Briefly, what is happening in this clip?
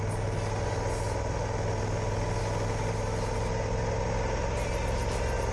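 Yamaha XT1200Z Super Ténéré's parallel-twin engine running steadily on the move, with wind rush over the microphone.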